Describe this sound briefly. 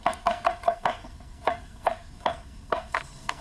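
Metal spoon stirring and knocking against a wooden bowl as a wet sauce is mixed.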